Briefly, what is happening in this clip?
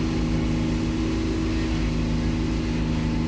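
Edmiston hydraulic circular sawmill running, its large circular blade cutting through a log on the carriage.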